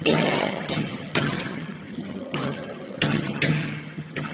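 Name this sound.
basketball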